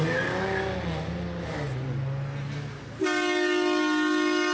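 A car engine rising and falling in pitch, then running steadily, followed about three seconds in by one long, steady car horn blast, the loudest sound, which cuts off suddenly near the end.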